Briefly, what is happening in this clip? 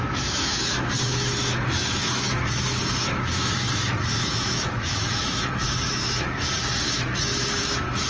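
Mutoh 1204 Plus wide-format inkjet printer printing.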